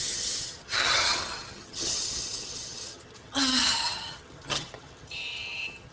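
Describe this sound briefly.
A person's breaths.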